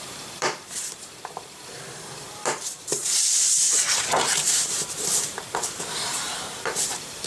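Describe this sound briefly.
Cardstock being scored with a bone folder on a grooved scoring board and slid about on the board: several sharp taps and scrapes spread out.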